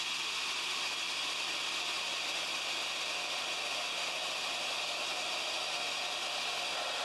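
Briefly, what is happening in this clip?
Mazak SQT 250MY CNC turning center running: a steady mechanical hum and hiss with several steady tones.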